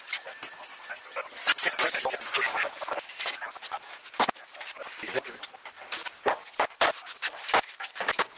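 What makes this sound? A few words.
clamps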